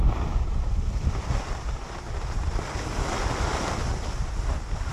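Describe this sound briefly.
Wind buffeting the microphone of a camera carried by a skier on the move, a steady low rumble.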